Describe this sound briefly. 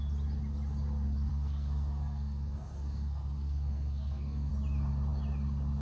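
Backyard ambience: a steady low hum runs underneath while small birds chirp.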